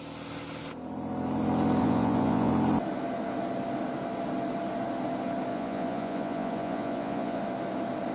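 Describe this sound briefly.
Parkside PPSK 40 A1 plasma cutter with built-in compressor cutting steel plate.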